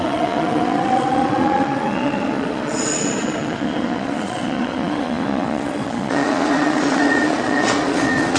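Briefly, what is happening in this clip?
Rome Metro Line C train at a station.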